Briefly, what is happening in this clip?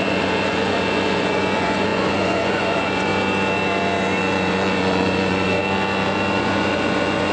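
CAT CT660 hydrovac truck's vacuum system and engine running steadily while the suction hose draws soil and water out of the excavation.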